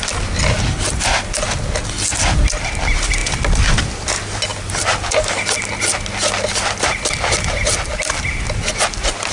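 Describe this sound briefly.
Gas chainsaw running at a steady speed while trimming the sharp corners off a squared log.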